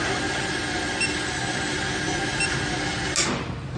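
Inkjet coding printer's conveyor belt running with a steady mechanical hum and whine while a sheet is carried under the print heads. A sharp click about three and a half seconds in, after which the hum stops.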